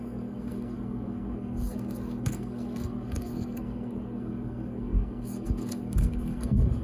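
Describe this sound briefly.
Plastic trading-card holders being handled and shuffled.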